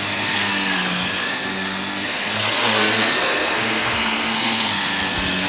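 Shark NV380 upright vacuum cleaner running steadily as it is pushed back and forth over carpet: a continuous motor hum and high whine over the rush of suction.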